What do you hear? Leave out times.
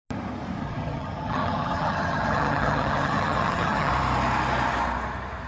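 Vintage diesel buses running and pulling away, the engine note rising and falling with load, broken by several short sharp hisses of air brakes being released.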